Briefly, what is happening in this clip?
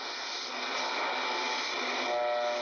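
Icom communications receiver in AM mode being tuned across the 25-metre shortwave broadcast band.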